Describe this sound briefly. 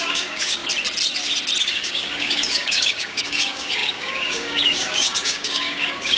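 A crowd of small caged pet-store birds, such as finches and parakeets, chirping and chattering many at once, without a break.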